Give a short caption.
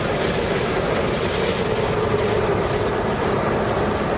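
Porsche's engine under load, heard from inside the car while lapping a race track, mixed with wind and road noise. The engine note holds steady.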